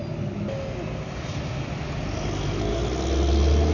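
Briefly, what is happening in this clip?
Diesel engines of fully loaded heavy trucks pulling slowly past under load.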